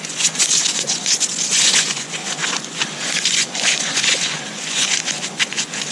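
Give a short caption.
Dry red cedar bark being shredded and rubbed apart into a fine tinder bundle by gloved hands.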